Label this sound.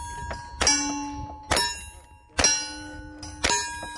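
gunshot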